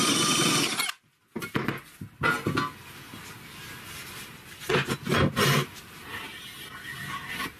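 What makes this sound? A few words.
power drill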